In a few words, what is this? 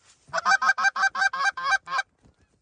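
goose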